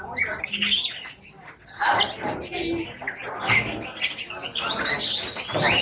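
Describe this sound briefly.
Many caged small birds, finches and parakeets, chirping and twittering at once in short overlapping calls.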